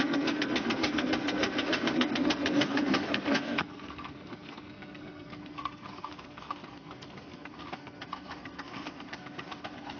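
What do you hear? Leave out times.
4-inch scale Foster steam traction engine chuffing as it drives, working on about 60 psi of steam, with rapid exhaust beats loud and close.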